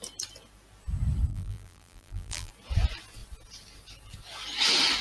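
A few computer keyboard keystrokes in the first half-second as the last letters of a command are typed and Enter is pressed, then quiet with a single sharp click about two and a half seconds in and a short hiss near the end.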